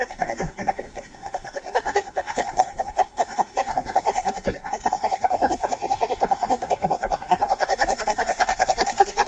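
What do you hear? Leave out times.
Ballpoint pen scratching on paper in rapid, even back-and-forth hatching strokes.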